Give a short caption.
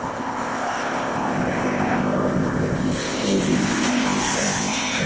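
Tram running and slowing, with a faint whine that falls in pitch.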